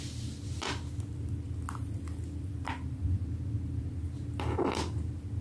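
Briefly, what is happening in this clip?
Cured epoxy resin pieces and a flexible silicone mold being handled: a few scattered light clicks and taps, the loudest a short cluster of clicks late on, over a faint steady low hum.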